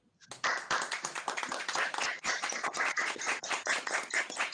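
Applause: rapid hand clapping that starts about half a second in.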